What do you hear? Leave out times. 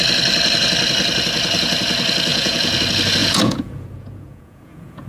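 Cassette deck's piano-key transport.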